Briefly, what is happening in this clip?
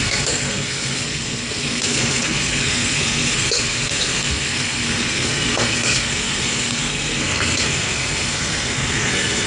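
Shrimp and squid rings sizzling steadily in a hot pan as they are stir-fried. A utensil scrapes and knocks against the pan now and then, about seven sharp clinks over the stretch.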